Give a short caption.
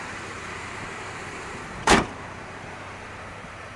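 2002 Dodge Ram 2500's 8.0-litre Magnum V-10 idling with the hood open.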